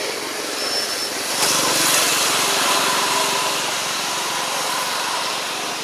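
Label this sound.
engine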